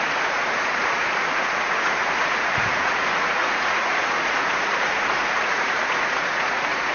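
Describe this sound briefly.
Concert audience applauding steadily.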